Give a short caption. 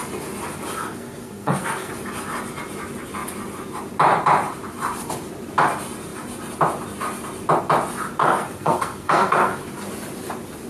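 Chalk writing on a chalkboard: a run of sharp taps and short scratching strokes as the letters go down.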